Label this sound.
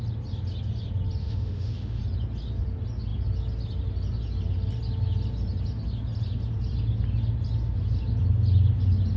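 birds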